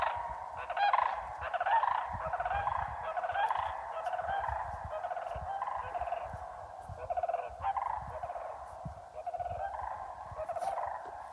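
A flock of sandhill cranes calling: many rolling, rattling bugles overlap in a continuous chorus that fades out near the end.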